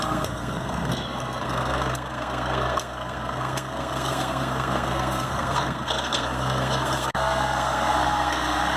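A farm tractor's diesel engine runs steadily at a low hum while it hauls a cart loaded with sugarcane. A few short, sharp knocks sound now and then.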